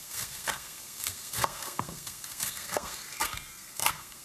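Chef's knife chopping fresh spinach on a wooden cutting board: a run of sharp knocks of the blade striking the wood, about two a second.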